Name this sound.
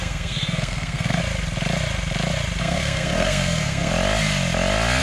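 motorcycle engine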